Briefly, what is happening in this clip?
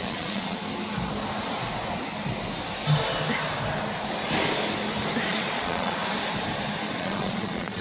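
Steady hissing background noise of a factory workshop.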